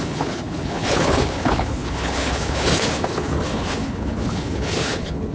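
Neoprene wetsuit being handled on a wooden workbench: the rubber fabric rustles and swishes as it is turned out and smoothed flat, with a few short knocks against the table.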